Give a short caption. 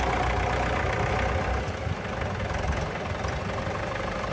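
Diesel engines of a JCB 3DX backhoe loader and farm tractors running steadily as the backhoe loads soil into a trolley.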